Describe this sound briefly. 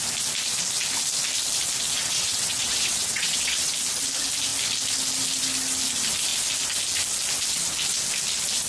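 Steady rain falling on a wet tiled floor, a dense patter of drops splashing on the tiles. A faint low hum comes and goes in the background.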